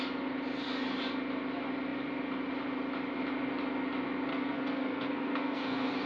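A loud, steady machine-like hum: one constant low drone over a hiss, unchanging throughout.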